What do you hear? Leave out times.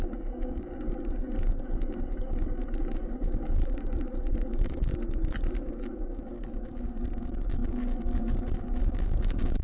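An engine running steadily, with a loud low rumble.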